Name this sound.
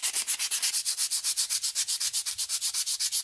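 sander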